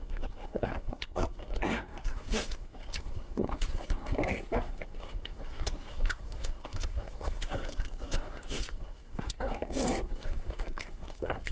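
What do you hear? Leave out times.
Close-miked chewing and wet mouth sounds of someone eating red-braised pork belly and rice, with frequent irregular smacks and clicks.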